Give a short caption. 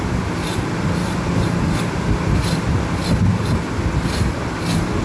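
A kitchen knife scraping the skin off vegetables in short, irregular strokes, over a steady low hum.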